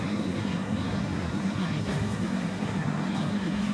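A steady low mechanical hum that holds one even pitch throughout, over a faint background hiss.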